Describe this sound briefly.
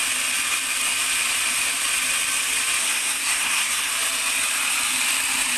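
Angle grinder fitted with a chainsaw converter attachment, its chain cutting into a tree trunk.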